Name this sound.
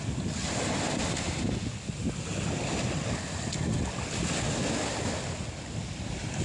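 waves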